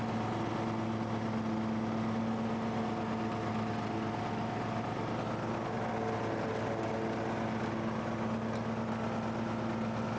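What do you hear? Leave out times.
2007 Husqvarna lawn tractor's 15.5 hp Briggs & Stratton OHV engine running steadily at mowing speed with the cutting deck engaged in heavy grass.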